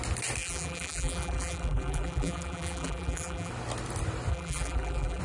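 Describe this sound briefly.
Aluminium foil wrapping crinkling and crackling in irregular bursts as it is handled, with a few sharp clicks.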